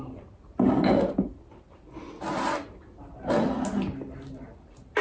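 Fingers mixing rice and dal on a plate, heard as a few short wet, rubbing bursts about a second apart. A sharp knock comes about a second in and a short click near the end.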